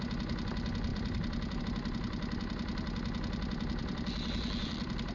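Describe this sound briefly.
Small outboard motor on a one-person skiff running steadily.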